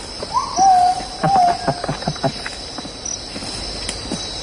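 Footsteps crunching and rustling through leaf litter and undergrowth, with a few twig-like snaps, over a steady high drone of forest insects. About a second in, a clear whistled call sounds: a short rising note, then a longer level one.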